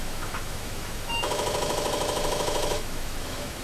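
Apple IIe rebooting: a short beep about a second in, then a buzzing rattle for about a second and a half, typical of the Disk II floppy drive's head recalibrating against its stop as it starts to boot the disk.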